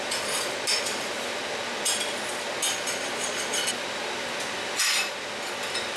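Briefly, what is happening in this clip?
Stick-welding arc from a 3.25 mm basic electrode on a Weldkar 1630 inverter: a steady sizzling hiss broken by many sharp crackles and pops that come in irregular runs. Basic electrodes strike poorly, above all on a restart.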